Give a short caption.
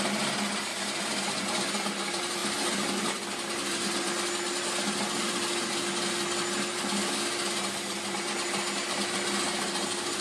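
Electric vegetable slicing machine running steadily, its motor and blades cutting watermelon rinds fed into the hopper into thin slices.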